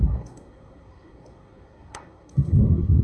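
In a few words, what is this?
mouse click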